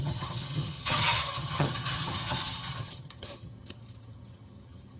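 Damp, freshly washed Japanese rice pouring and sliding out of a stainless mesh strainer into a rice cooker's inner pot: a rustling hiss for about three seconds, with a few light knocks of the strainer, the last near the end of the pour.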